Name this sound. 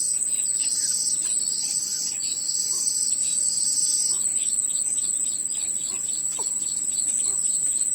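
insects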